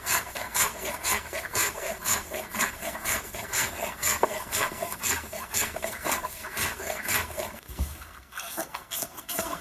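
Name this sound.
hand plane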